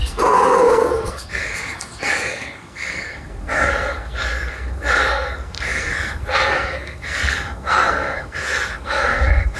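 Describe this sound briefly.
A man panting hard from exertion during burpees and squats.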